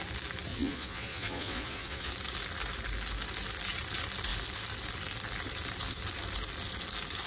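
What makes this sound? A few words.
frying food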